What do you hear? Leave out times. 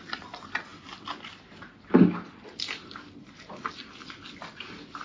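Soft wet squishing and crackling of hands massaging shampoo lather into a wet cat's fur.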